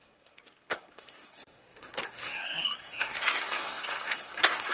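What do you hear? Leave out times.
A door squeaking open.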